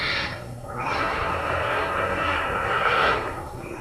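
A woman breathing with effort while pulsing her leg in a Pilates exercise, faint: a short breath at the start, then a longer one from about a second in until about three and a half seconds.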